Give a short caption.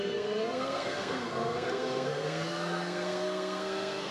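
Suzuki GSX-R1000 and Yamaha R6 sport bikes with inline-four engines, revving at the drag-strip start line. Their pitch rises and dips several times as the throttles are blipped and held high, waiting for the launch.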